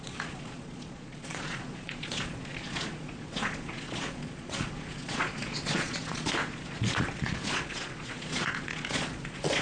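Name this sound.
footsteps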